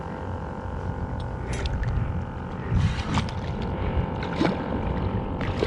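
Water lapping and slapping against a stand-up paddleboard over a low steady rumble, with about five short sharp splashes or knocks.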